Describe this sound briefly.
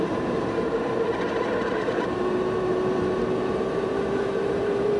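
Steady cabin noise of a BMW being driven: tyre and road rumble with engine hum.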